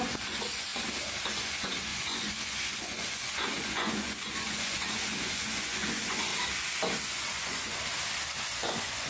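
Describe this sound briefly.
Greens stir-frying in a wok, a steady sizzle, with a metal spatula scraping and knocking against the wok now and then.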